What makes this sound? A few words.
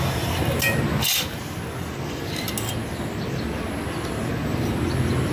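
ambience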